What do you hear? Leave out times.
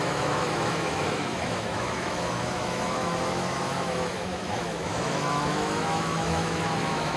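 Chainsaw engines running and revving up and down as they cut into wood, more than one saw going at once.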